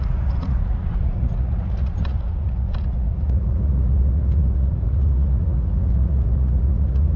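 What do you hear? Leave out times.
Cab noise of a DAF lorry on the move: a steady low diesel engine drone with road and tyre noise.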